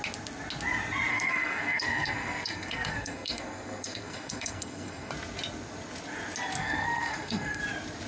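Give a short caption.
Chickens calling: a rooster crowing a few times, with hens clucking. Scattered sharp clicks and knocks run beneath the calls.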